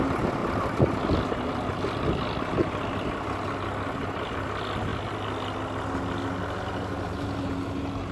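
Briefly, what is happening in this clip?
International Harvester tractor engine running steadily under load as it pulls a tillage implement past.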